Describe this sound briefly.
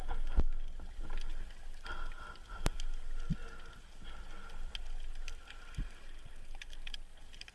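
Underwater sound picked up by a GoPro Hero 3 in its waterproof housing, moved through the water on a speargun: a muffled low rumble of water against the camera, with scattered sharp clicks and crackles.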